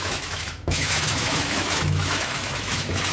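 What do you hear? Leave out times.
Aluminium foil crinkling and rustling as hands fold and crimp it into a sealed pocket.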